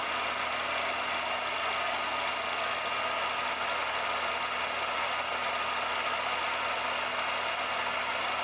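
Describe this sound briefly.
Steady, unchanging mechanical hum and hiss, like a motor running, with a few faint constant tones. The footage itself was shot without sound, so this is noise laid over the silent film rather than anything in the scene.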